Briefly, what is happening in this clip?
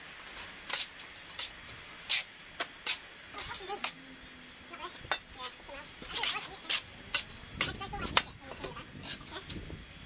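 Bricklaying work: a steel trowel scraping and working mortar on a spot board, with a run of short scrapes and sharp taps and clicks of the trowel against mortar and brick.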